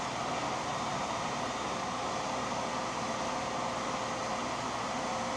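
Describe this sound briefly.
Shop vacuum running steadily: a constant suction rush with a steady whine.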